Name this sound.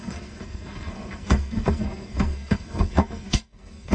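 airplane lavatory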